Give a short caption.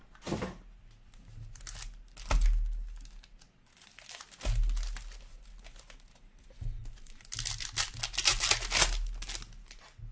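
Plastic wrap and foil hockey-card pack wrappers being torn open and crinkled by hand, in repeated bursts, with small clicks and taps from handling the cardboard box and cards.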